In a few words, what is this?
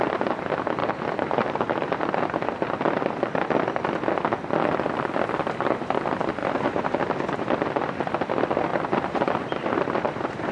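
fireworks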